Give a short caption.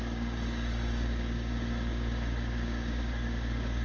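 Cessna TU-206D's turbocharged six-cylinder piston engine and propeller droning steadily in flight, a loud, even hum with a strong low rumble and a steady mid-pitched tone on top.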